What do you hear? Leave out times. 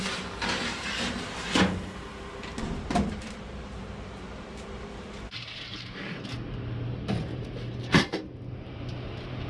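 An air fryer oven running with a steady fan hum, with a few sharp clicks and knocks.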